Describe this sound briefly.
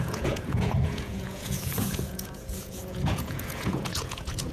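A Cairn Terrier chewing and crunching pieces of prawn cracker.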